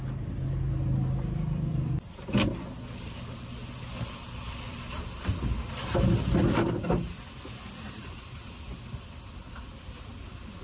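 A steady low machine hum stops suddenly about two seconds in, followed by a sharp knock. A few seconds later comes a run of bumps and thuds, typical of a blanket and cover being handled and laid out inside a truck cab.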